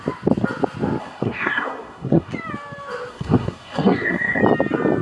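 Domestic cat meowing several times, each meow falling in pitch, the last one longer, over a run of short knocks and rustles.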